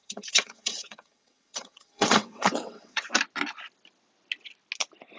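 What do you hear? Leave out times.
Small objects and packaging being handled and put down: an irregular run of clicks, knocks and rustles.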